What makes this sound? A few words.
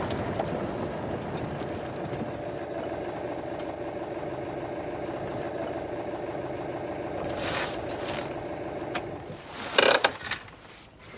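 car engine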